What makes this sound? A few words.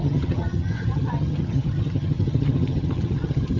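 motorcycle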